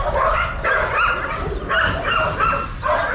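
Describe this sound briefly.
Many shelter dogs barking in their kennels, short calls overlapping one another without a break.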